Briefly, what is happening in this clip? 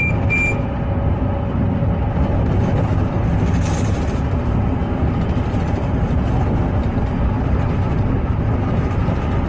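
Inside an Olectra K7 electric bus on the move: steady road and tyre noise with a steady motor whine.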